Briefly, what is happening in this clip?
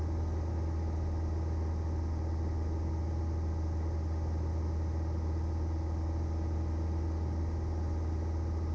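Single-engine light airplane's piston engine and propeller running steadily, a constant low hum heard from inside the cockpit.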